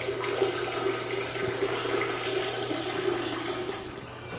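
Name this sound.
running water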